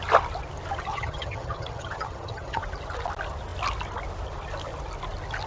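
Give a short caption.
Small waves lapping and splashing on the river, in short irregular splashes, over a steady low hum.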